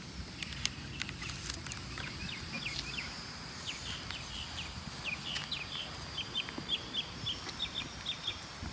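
A small bird chirping: a series of short high notes that begins about two and a half seconds in and comes in quick runs before dying away near the end, over a steady low rumble.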